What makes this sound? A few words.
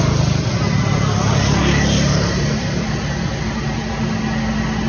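engine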